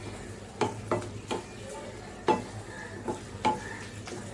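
A spatula stirring and mashing a thick leafy mash in a metal kadai, scraping and knocking against the pan in an irregular series of short clacks, the loudest near the end.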